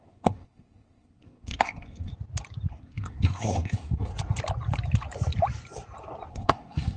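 Wet handling sounds as fish are lifted out of a shallow puddle on wet sand: water dripping and splashing, with irregular clicks and squelches. It starts about one and a half seconds in, after a near-silent pause broken by one sharp click.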